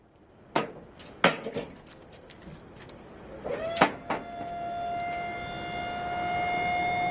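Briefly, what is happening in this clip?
Metal clanks as the aluminium platform of a Maxon tuck-away lift gate is folded over by hand.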